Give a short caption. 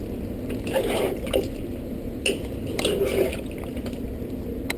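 A spatula stirring a thick stew of chicken, potatoes and carrots in tomato sauce in a large pan: wet sloshing and scraping, with irregular clinks and knocks of the spatula against the pan.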